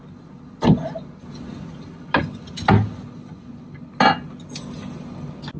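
A glass-lidded ceramic casserole dish full of ice being slid onto a fridge shelf and pushed into place: a short scrape, then a few separate knocks and clinks of the dish and lid against the shelf.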